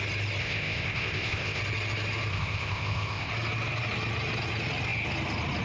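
Concrete mixer truck's diesel engine running with a steady low drone as the truck pulls out.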